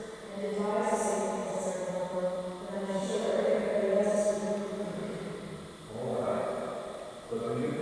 Strada Izvor, București, Romania - exhibtion in the center for contemporary art
Ambience inside the exhibition with Gary Hills and Popilotti Rist pieces